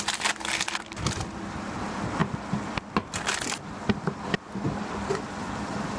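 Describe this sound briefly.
Kitchen food-prep handling: scattered knocks and clicks of a knife, glass container and ingredients on a counter and cutting board over a steady background hiss with a faint low hum.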